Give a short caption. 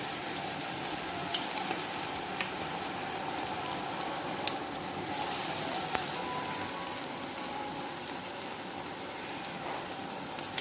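Batter-coated green chillies (chilli bhajis) deep-frying in hot oil in a stainless steel kadai.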